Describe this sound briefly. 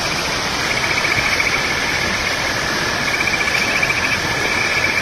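Steady rush of a flowing river, with insects trilling high and fast over it, the trill swelling in a few stretches.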